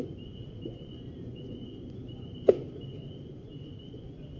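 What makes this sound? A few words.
baseball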